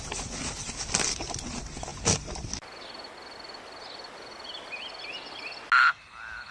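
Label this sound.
cow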